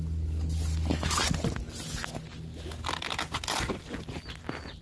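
A folding fabric-backed solar panel being handled and set up on its legs: a few short rustling, scraping sounds, over a steady low hum.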